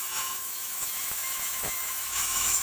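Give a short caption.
Band sawmill blade sawing lengthwise through a small log: a steady whine of several level tones over a rushing noise.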